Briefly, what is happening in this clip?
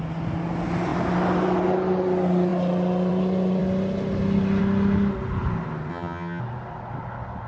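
Y61 Nissan Patrol dual cab with a turbocharged Ford Barra inline-six conversion accelerating through a bend and driving past, engine running hard.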